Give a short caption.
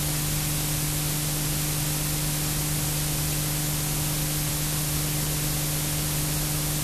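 Steady hiss with a constant low hum and no sound of the scene itself: the blank soundtrack of a transferred silent cine film.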